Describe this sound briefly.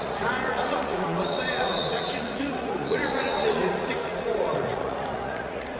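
Crowd of spectators talking and shouting at once in a large indoor arena, many voices overlapping with no single clear speaker.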